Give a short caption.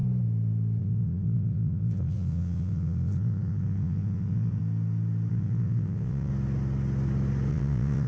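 Supercharged 3800 Series II (L67) V6 of a 2001 Pontiac Grand Prix GTP heard from inside the cabin while driving, through a 3-inch ZZP exhaust with catted downpipe and no resonator. It is a steady low drone whose pitch steps up and down several times as engine speed changes.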